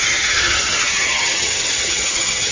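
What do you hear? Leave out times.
Homemade 2x48 belt grinder, driven by a bench-grinder motor, grinding the bevel of a high-speed-steel knife blade held in a jig: a steady hiss of steel on the running belt over the motor hum.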